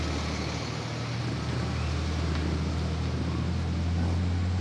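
Concrete mixer truck's diesel engine running steadily close by, a low hum that grows a little louder about four seconds in.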